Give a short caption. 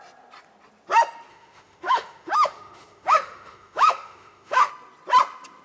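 German shepherd barking at a protection-work helper at the blind.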